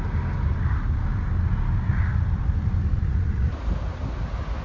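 Steady low road and engine rumble heard from inside a moving car. The sound changes abruptly about three and a half seconds in.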